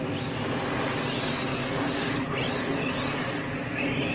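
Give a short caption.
Radio-controlled monster truck driving and turning, its motor pitch rising and falling as it speeds up and slows.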